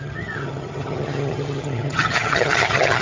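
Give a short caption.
A hand swishing and splashing in a tub of water while washing muddy plastic toys.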